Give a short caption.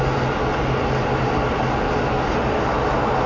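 Cabin drone of an ATR 42-300 turboprop rolling on the runway after landing.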